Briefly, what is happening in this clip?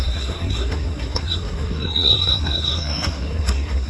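Freight train of open-top hopper cars rolling past steadily: a continuous low rumble of steel wheels on rail with frequent clicks.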